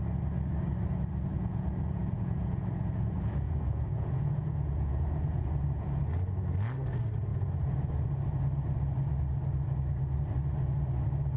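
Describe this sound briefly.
Demolition derby car's engine idling steadily through open exhaust headers that stick straight up through the hood.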